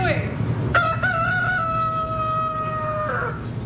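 A rooster crowing: a short rising opening, then one long held note of about two seconds that drops away near the end.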